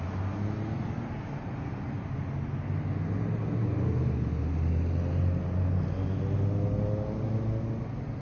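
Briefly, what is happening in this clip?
Road traffic at an intersection.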